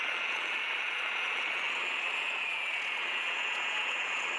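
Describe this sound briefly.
Electric whine of 1:14-scale RC hydraulic construction models, the hydraulic pump motors rising and falling in pitch as the machines work.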